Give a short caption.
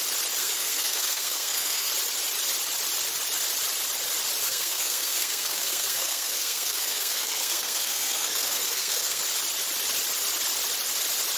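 Small waterfall pouring over granite boulders right at the microphone: a steady, heavy rush of falling water and spray.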